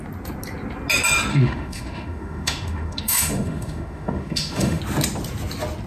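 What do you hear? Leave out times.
Close-up eating noises: chewing a shrimp with pasta, with wet lip smacks and finger-sucking as chili oil is licked off the fingers.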